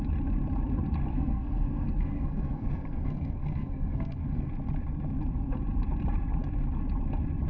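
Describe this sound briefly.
Steady low rumble of wind and ride vibration picked up by a bicycle-mounted GoPro action camera rolling along a gravel forest track.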